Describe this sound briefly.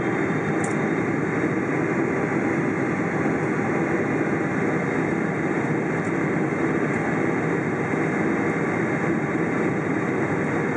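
Steady jet engine and airflow noise of a Boeing 777-300 on its landing approach, heard inside the passenger cabin. The noise holds an even level and pitch throughout.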